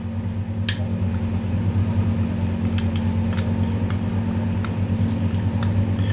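A steel spoon scraping and tapping against a small glass bowl as milk powder is scooped out into a ceramic bowl, then stirring in the bowl. There is a sharp click about a second in, then irregular light clinks and scrapes over a steady low hum.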